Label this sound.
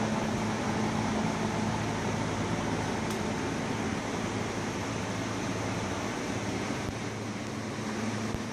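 machine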